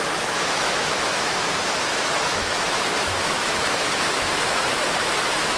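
Mountain creek rushing over rocks and small cascades: a steady, unbroken rush of whitewater.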